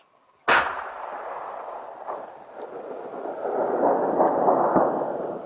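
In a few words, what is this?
rifle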